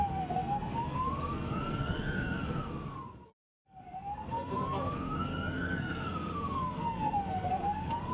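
Ambulance siren in slow wail mode, heard from inside the cab: a tone sweeping up and down about every two seconds, over engine and tyre noise at motorway speed. The sound breaks off completely for a moment about three and a half seconds in.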